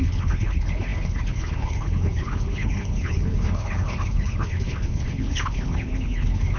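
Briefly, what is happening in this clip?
A large flock of 27-day-old broiler chickens clucking and peeping at once, many short overlapping calls, over a steady low hum.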